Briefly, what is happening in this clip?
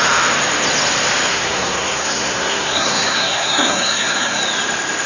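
Outdoor pond-side ambience: a steady, high-pitched insect buzz, like crickets, runs throughout.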